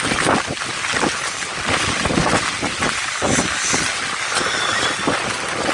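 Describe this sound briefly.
A vehicle wading through floodwater on a road: water sloshing and splashing in irregular surges, with wind buffeting the microphone.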